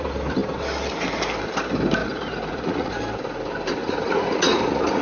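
Scattered sharp metallic knocks and clanks from the back of a horse truck as it is climbed and loaded, over a steady background hiss.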